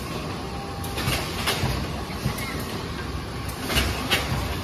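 SINOSUN HL-2000AB double-sheet corrugated carton folder gluer running: a steady mechanical din broken by sharp clacks, the loudest a pair about four seconds in.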